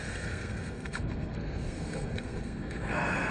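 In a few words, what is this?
tape measure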